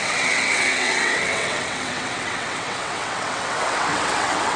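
Road traffic passing: a steady rush of vehicles with the noise swelling about a second in and again near the end as vehicles go by.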